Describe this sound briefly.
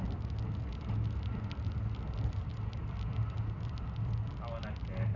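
Interior noise of an electric commuter train pulling away and gathering speed.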